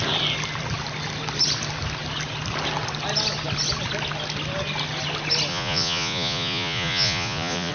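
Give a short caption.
Birds calling and singing all through, with repeated short chirps and swooping calls, over water trickling along a small stone-lined channel. A steady low hum runs underneath.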